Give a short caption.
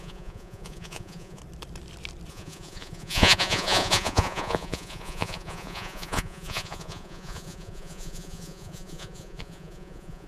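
Hands crushing and rubbing reformed gym chalk in a bowl of chalk powder.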